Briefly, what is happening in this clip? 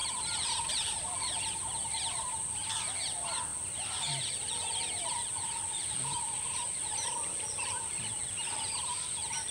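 Countryside bird chorus: many small birds chirping, with one bird repeating a short note over and over, all over a steady high-pitched insect drone. A few short, lower calls stand out now and then.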